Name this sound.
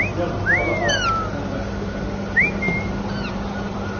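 parrot chick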